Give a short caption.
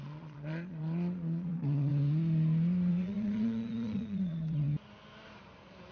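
Rally cars passing one after another at full throttle, the engines revving up and dropping back through gear changes and lifts, with tyre squeal and gravel spraying.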